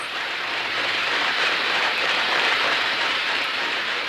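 Steady rushing, hissing noise from an old black-and-white film's laboratory scene. It swells toward the middle and eases off near the end, with a faint low hum underneath about a second in.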